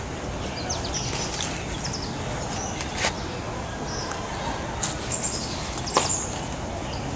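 Outdoor background noise with scattered short bird chirps, and two sharp clicks a few seconds apart.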